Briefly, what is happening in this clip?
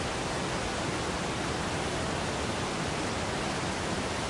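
Floodwater pouring out of a dam's spillway outlets: a steady, even rushing of water.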